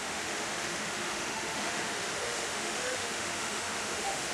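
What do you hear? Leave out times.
Steady rushing of seawater churned up by the ferry's propellers as the ship pulls away from the quay.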